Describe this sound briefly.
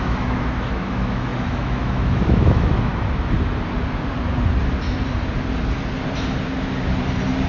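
Road traffic on a city street: a steady low rumble of engines with a faint constant hum.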